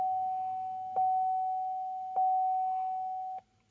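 The 2012 Chevy Equinox's dashboard warning chime, sounding as the ignition is switched on: a single steady tone, struck three times about a second apart and fading after each strike, then cutting off suddenly near the end.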